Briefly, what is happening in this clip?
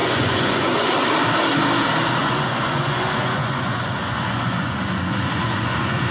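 A field of dirt late model race cars at racing speed just after the green flag, their V8 engines running together in one loud, continuous blend as the pack circles the track.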